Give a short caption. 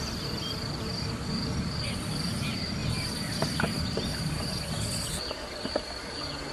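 Crickets chirring in a steady high trill.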